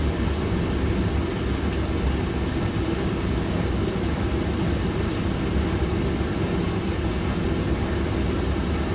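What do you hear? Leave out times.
Dishwasher running: a steady low rush of water with a constant motor hum.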